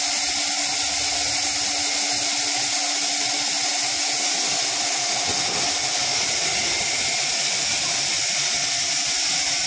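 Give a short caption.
Thermwood C67 five-axis CNC router running: a steady, high-pitched whine and hiss.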